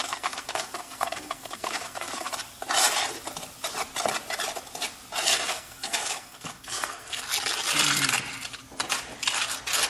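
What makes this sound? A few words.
power tool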